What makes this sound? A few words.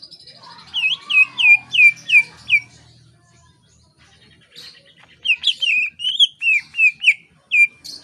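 leafbird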